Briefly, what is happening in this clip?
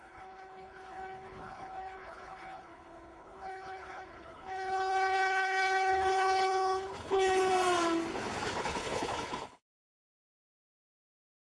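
Electric locomotive horn sounding in three long blasts. The last blast drops in pitch as the locomotive passes and gives way to the loud rush and rattle of the train going by, which cuts off suddenly.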